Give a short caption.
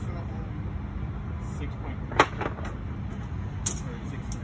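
Power tool motor whining at a steady pitch.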